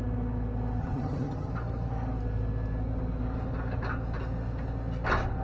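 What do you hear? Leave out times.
JCB JS130 tracked excavator digging a trench: its diesel engine runs steadily under a hydraulic whine that comes and goes as the arm and bucket work. About five sharp metal clunks from the bucket and arm cut through it.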